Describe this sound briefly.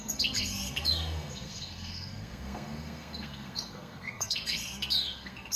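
European goldfinch singing.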